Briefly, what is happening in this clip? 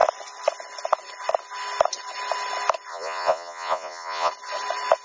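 Sped-up sound of cookie dough being pinched off and rolled into balls by hand, with quick irregular taps as the balls are set down on the tabletop, over a faint steady tone.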